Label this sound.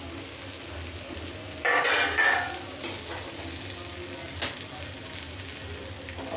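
kadhai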